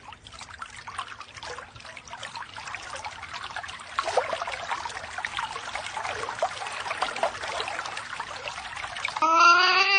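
Electric pet water fountain trickling, with small splashes and clicks as a kitten paws at the stream. Near the end a cat gives one loud, drawn-out meow that rises then falls in pitch while its claws are being clipped.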